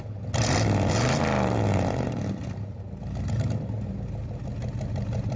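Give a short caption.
GMC 454 big-block V8 running through Cherry Bomb glasspack true-dual exhaust, revved again and again, each rev climbing and falling back to idle.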